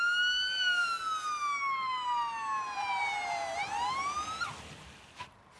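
Police car siren: one long wail that glides slowly down, then a quick rising whoop that cuts off about five seconds in.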